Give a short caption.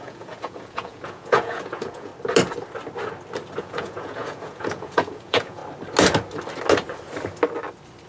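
Clicks and knocks of plastic door trim being worked loose with hand tools on a GMC Envoy door panel.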